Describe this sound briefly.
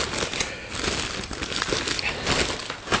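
Plastic packaging crinkling and tearing as a poly mailer bag is torn open and pulled away from a bubble-wrapped box.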